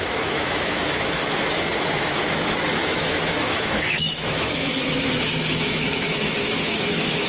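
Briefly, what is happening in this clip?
Water running steadily from a bathtub's faucet or shower into the tub.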